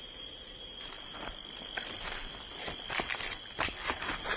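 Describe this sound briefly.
Steady high-pitched drone of forest insects.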